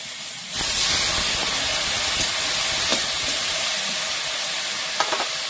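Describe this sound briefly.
Tomato pieces sizzling in hot oil in a steel kadai, with a metal spoon scraping and clinking against the pan as they are stirred.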